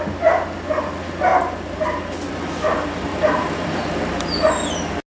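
Two-and-a-half-week-old Weimaraner puppy whimpering and yipping in short, high cries, about two a second, until the sound cuts off suddenly near the end.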